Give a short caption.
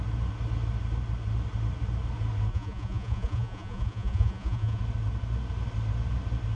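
Rock-crawler buggy's engine idling steadily, heard close up from a camera on its roll cage.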